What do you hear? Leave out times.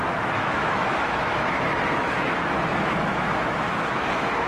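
Jet engine noise from an Airbus A380 on the ground.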